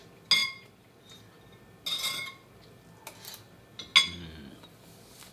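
Metal spoon clinking and scraping against a ceramic plate while eating fried rice: three clinks with a short ring, the loudest about four seconds in.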